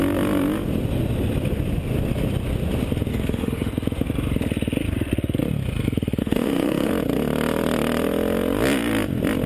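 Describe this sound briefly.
KTM 350 SX-F single-cylinder four-stroke dirt bike engine running under way. Its pitch rises and falls as the throttle is worked and the gears change, with rattling and wind noise from riding over rough dirt. The engine is new and on its break-in ride.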